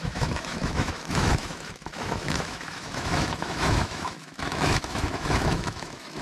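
Woven plastic sack rustling and crinkling as it is handled, in several short, irregular bursts.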